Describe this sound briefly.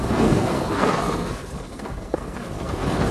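Skis sliding and scraping over groomed snow through a series of turns, with wind rumbling on the microphone.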